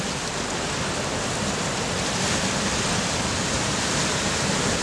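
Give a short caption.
Sea surf breaking and washing over shoreline rocks: a steady rushing hiss that swells a little in places but never stops.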